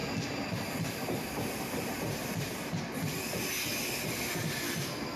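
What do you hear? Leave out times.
South Western Railway Class 458 electric multiple unit arriving at the platform, its wheels clicking in a steady run over rail joints.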